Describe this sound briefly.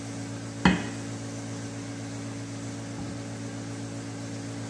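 Steady electrical hum.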